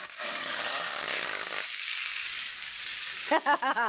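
A whole raw chicken set into a stainless skillet of hot, shimmering vegetable oil, sizzling as soon as it touches the pan; the sizzle thins to a steadier, higher hiss after about two seconds. A short laugh near the end.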